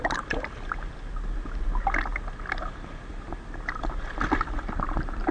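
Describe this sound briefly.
Water around a submerged action camera.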